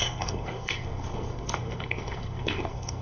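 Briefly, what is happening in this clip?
Crunchy biting and chewing of chocolate-and-cookie-crumb-coated Dwaeji Bar ice cream bars. Three sharper crunches stand out.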